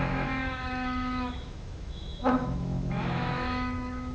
Mladinska, Maribor, Slovenia - late night creaky lullaby for cricket/15
cricket outside, exercising creaking with wooden doors inside